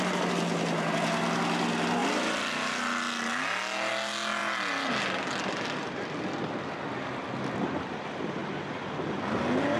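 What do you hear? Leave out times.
Mega truck engine racing over a mud course, revving so its note climbs and falls several times, with two longer stretches held at steady high revs.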